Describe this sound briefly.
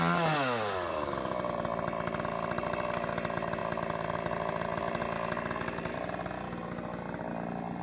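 Chainsaw cutting through logs, its engine at high revs dipping and recovering again and again as the chain bites into the wood.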